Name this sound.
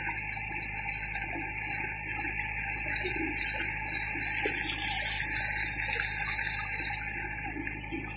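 boat wake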